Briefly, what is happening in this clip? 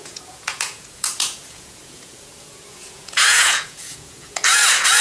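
A few light clicks.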